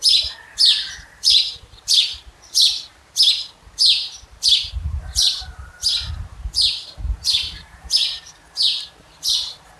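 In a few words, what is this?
bird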